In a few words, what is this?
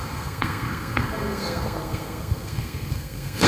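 tennis ball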